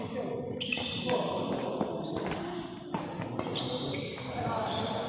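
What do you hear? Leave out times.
Badminton rally: rackets strike the shuttlecock sharply a few times, with footsteps on the court, in an echoing hall. People's voices carry on underneath.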